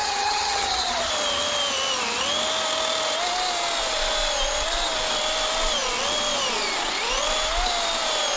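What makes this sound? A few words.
electric chainsaw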